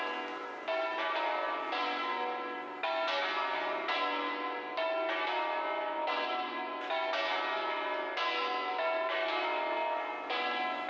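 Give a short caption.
Church tower bells ringing a peal.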